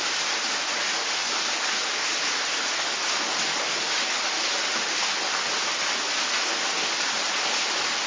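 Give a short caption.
Spring water flowing and splashing in a steady rush.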